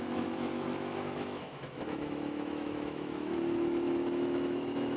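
Honda CG 125 Cargo's single-cylinder four-stroke engine running steadily under way. About one and a half seconds in it dips briefly in level and pitch, then pulls again, with its pitch climbing a little around three and a half seconds in.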